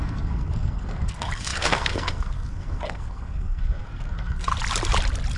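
Strong wind buffeting the camera microphone with a steady low rumble, over rushing, splashing stream water that swells louder twice.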